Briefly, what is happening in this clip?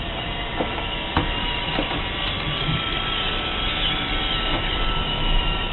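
Roomba robot vacuum running across the floor with a steady motor whir and brush noise, with a few faint clicks.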